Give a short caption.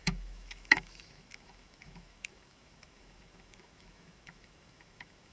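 Hatchet chopping at the edge of a hole in the ice to widen it.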